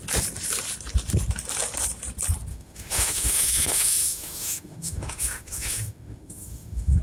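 White packing paper rustling and crinkling as it is pulled away from a boxed citrus plant, in a run of irregular bursts that is loudest about three to five seconds in and thins out near the end.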